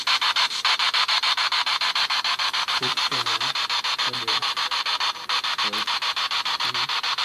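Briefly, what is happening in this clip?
Spirit box sweeping radio stations: a continuous hiss of static, chopped very rapidly.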